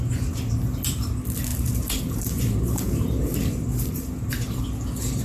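Close-miked chewing of fried snacks, with many short mouth clicks scattered through it. A faint steady hum runs underneath.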